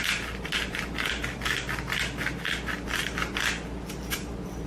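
Black pepper grinder twisted by hand, crunching peppercorns in a quick irregular series of crisp grinds that lasts about four seconds.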